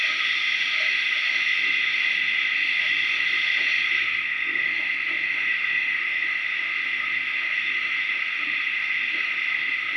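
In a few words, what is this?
hiss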